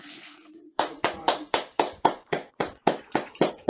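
One person clapping steadily, about four claps a second, starting about a second in.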